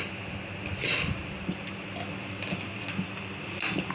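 Two light knocks of a ceramic double-boiling pot being handled, the louder about a second in and another near the end, over a steady low hum and hiss.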